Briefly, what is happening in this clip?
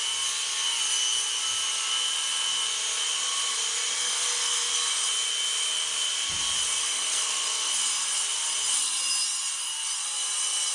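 Electric circular saw starting up and running steadily with a high motor whine while it cuts through wooden boards.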